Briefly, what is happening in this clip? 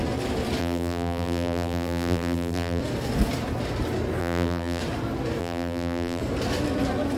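Metal shopping cart rolling across a hard store floor, its wheels and wire basket rattling steadily.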